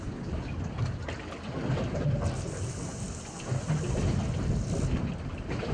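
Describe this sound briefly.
Strong wind buffeting the microphone on a boat's deck, a low rumble throughout.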